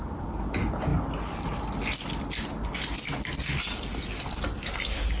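Lemon squeezed by hand over food, juice dripping and the fruit squishing in a quick run of small wet crackles that starts about a second in.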